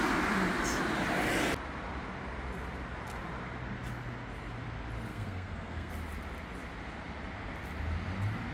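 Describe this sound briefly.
Steady road and engine noise of a moving vehicle.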